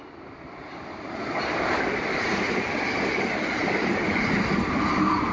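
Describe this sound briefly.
Electric passenger trains passing the platform at speed, each a loud rush of wheel and air noise.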